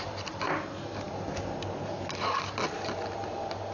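Handling noise in a small kitchen: a few light clicks, knocks and brief rustles over a faint steady background, the sharpest click a little over two seconds in.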